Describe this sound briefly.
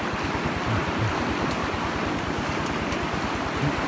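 Stream water rushing steadily, with a rapid low throbbing underneath.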